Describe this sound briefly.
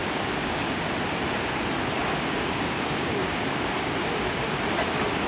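Steady rushing noise of a flood-swollen river in spate.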